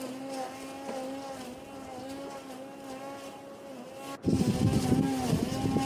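Cordless electric grass trimmer with nylon blades running with a steady motor hum whose pitch wavers slightly as it cuts grass. About four and a half seconds in the sound suddenly gets louder, with a flurry of short ticks and knocks over the hum.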